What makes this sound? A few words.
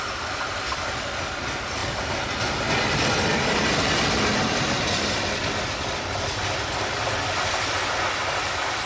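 diesel locomotive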